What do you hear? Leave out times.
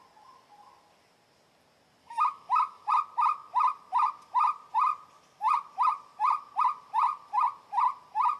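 Uru (spot-winged wood-quail) calls.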